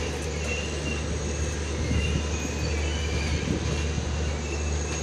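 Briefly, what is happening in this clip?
Avadh Assam Express passenger train running along the track, heard from its window: a steady low rumble and rush of wheels on rail, with faint, wavering high wheel squeals and an occasional click.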